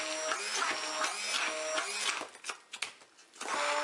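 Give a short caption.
Electric stick blender running in a beaker of black-coloured cold process soap batter, its motor pitch wavering as it mixes.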